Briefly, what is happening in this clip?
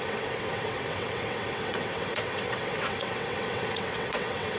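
Chicken breasts simmering in a thick sauce in a skillet: a steady low sizzle with scattered sharp pops and clicks, about a dozen in all.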